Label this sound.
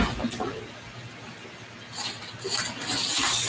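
book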